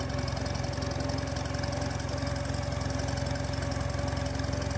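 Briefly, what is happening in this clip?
Vintage farm tractor's gasoline engine running steadily, heard from the driver's seat.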